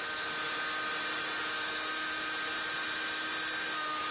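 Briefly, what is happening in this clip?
Electric motor and pusher propeller of a Bix3 FPV plane in flight, picked up by the onboard camera's microphone.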